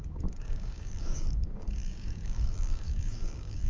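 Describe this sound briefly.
Handling and water sounds on a fishing kayak.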